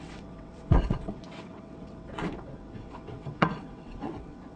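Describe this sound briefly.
Scattered knocks and thumps of a refrigerator being handled as a bagged whole chicken is taken out.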